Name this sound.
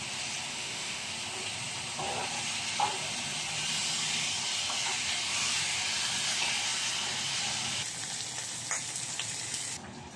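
frying meat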